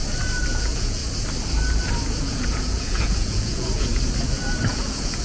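Outdoor street ambience: a steady high buzz of cicadas, a few short bird chirps, and a low rumble of wind on the microphone.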